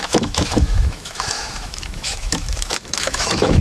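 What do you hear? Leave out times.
Irregular knocks and scrapes of rough-sawn wooden cants being shifted and handled, with the splintered end of a split cant being grabbed and worked by hand.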